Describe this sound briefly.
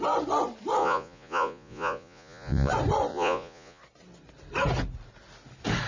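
A dog barking in many short, repeated calls.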